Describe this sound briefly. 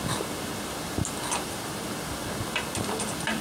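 Scattered light clicks and taps of a compression tester's hose and threaded fitting being handled and screwed into a spark plug hole in an aluminium cylinder head, over a low steady background hiss.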